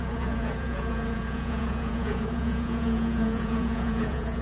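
Liberty submersible grinder pump running steadily under load with a constant hum, its discharge gushing water and shredded cloth into a strainer basket.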